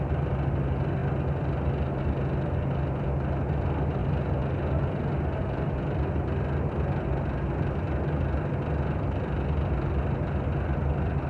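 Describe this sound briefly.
A steady, unbroken low drone of a running machine or motor, with a constant deep hum.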